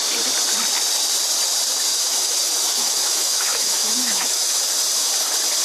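Shallow stream running steadily over stones, a continuous rushing hiss, with a few small splashes from hands working in the water.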